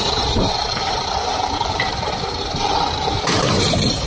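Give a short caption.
Wind noise and road rumble from a moving e-bike.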